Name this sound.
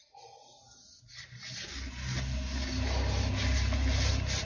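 tissue rubbing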